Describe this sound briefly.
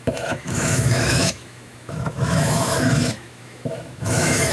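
The steel blade of a German army knife stroked back and forth across a sharpening stone.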